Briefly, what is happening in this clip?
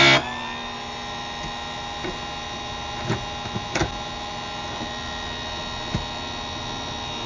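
Harbor Freight electric chainsaw sharpener switched on with a click.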